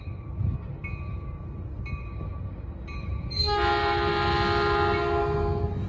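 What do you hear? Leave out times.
Caltrain push-pull commuter train approaching and passing.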